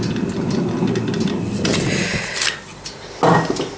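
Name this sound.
gas torch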